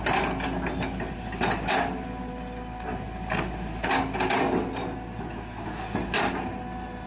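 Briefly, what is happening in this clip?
Tracked excavator's diesel engine and hydraulics running steadily with a faint whine, while the machine pushes over rubber trees.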